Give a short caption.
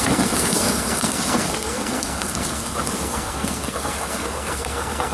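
Dogs panting and moving about on grass.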